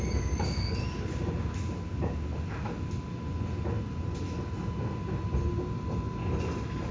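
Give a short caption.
Interior of an Alstom Citadis X05 light rail tram running slowly over curved street track, with a steady running hum and a thin steady tone.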